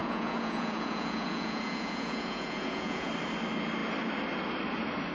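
Nagasaki Electric Tramway articulated low-floor tram pulling away from a stop. Steady running noise with a faint high whine from its motors, easing slightly as it moves off.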